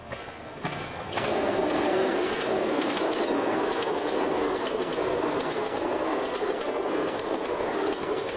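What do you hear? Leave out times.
Irish Rail diesel trains passing at speed.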